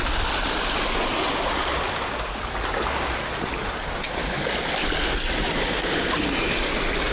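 Small waves washing against granite jetty rocks, with wind rumbling on the microphone. The sound is a steady rushing, swelling louder about four and a half seconds in, with a few faint knocks and a short high chime at the very end.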